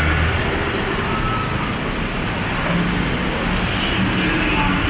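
Street traffic: a motor vehicle's engine running close by, a steady low rumble over the general noise of a busy street.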